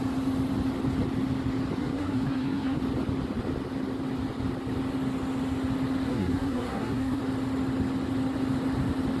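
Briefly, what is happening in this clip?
Diesel engine of a truck-mounted concrete boom pump running at steady, raised revs to drive the pump.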